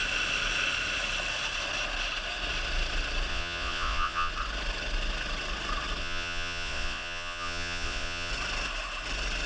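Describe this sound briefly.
Go-kart engine running hard around the lap, its revs rising and falling a little through the corners, heard from the driver's helmet camera with wind rumbling on the microphone.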